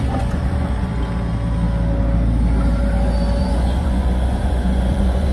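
Wheeled Volvo excavator's diesel engine running steadily with a deep rumble while its hydraulic log grapple lifts and swings a log, with a short knock just after the start.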